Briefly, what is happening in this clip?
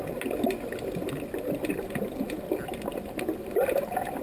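Underwater noise picked up by a GoPro in its waterproof housing: a steady muffled wash with scattered small clicks and crackles.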